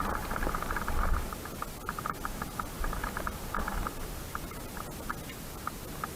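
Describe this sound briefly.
Mountain bike rattling and clicking as it rolls down a rocky dirt and gravel trail, with the tyres crunching over loose stones.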